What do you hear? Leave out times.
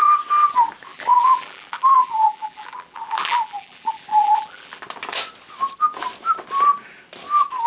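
A person whistling a meandering tune of short sliding notes, over scattered sharp clicks, taps and rustles from handling a large-format camera and its fabric bag bellows.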